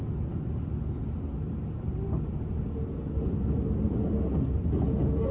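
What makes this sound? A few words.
train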